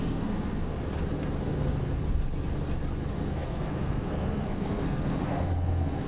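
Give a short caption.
A truck's diesel engine running under load, heard from inside the cab, its pitch stepping up and down a few times, over a steady haze of tyre noise on a wet road and a thin high whine.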